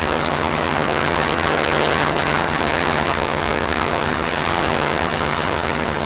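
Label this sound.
ocean waves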